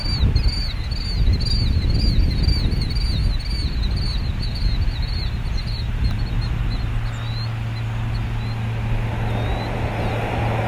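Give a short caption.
Jeep Grand Cherokee Summit driving by.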